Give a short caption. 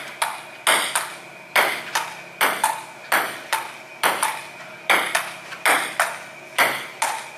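Table-tennis rally.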